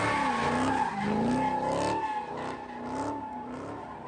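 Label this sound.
car burnout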